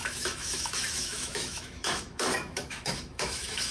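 Wooden-handled wire whisk stirring melted shortening and hot water in a stainless steel bowl, with light scraping and ticking. In the second half the whisk strikes the bowl in about four sharp clinks.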